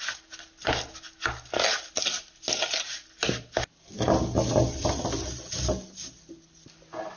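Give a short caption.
A dry ingredient hissing as it is poured into a plastic bowl.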